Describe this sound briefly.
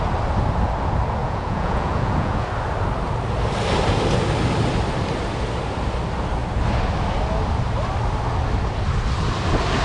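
Wind buffeting the microphone over the wash of small waves breaking on a sandy beach.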